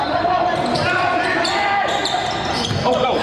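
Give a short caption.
Basketball game sounds in an echoing gym: many overlapping, indistinct voices from players and spectators, with a ball bouncing on the hardwood and a couple of short, high sneaker squeaks early on.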